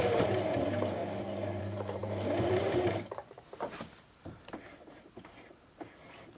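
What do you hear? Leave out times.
Brother SM2700 electric sewing machine stitching through a name tape and uniform fabric in four runs.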